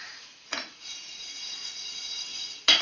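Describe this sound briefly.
Sharp clinks and knocks of metal utensils and a jar against a dry frying pan.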